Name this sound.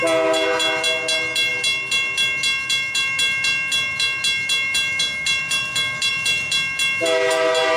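train horn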